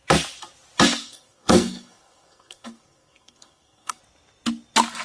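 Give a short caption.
Machete chopping and splitting green bamboo.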